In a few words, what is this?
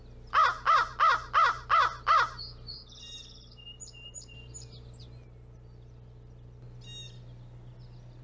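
crow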